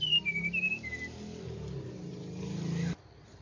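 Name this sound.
flycatcher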